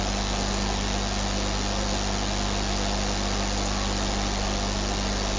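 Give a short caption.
Steady low electrical hum with a constant hiss, unchanging throughout.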